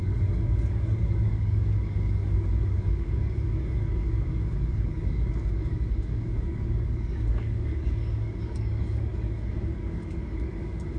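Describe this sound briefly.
Steady low rumble of a Boeing 737 airliner heard from inside the cabin as it rolls out and slows on the runway after touchdown: engine and wheel noise.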